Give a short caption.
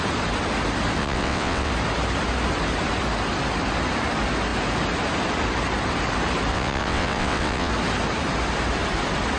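Steady rush of a flooded stream, fast turbulent floodwater from heavy rain running bank-full through its channel.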